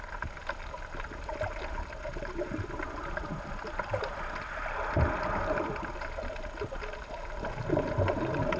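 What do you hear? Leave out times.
Underwater ambience heard through a GoPro's waterproof housing: muffled gurgling and swashing of water surging, swelling and fading.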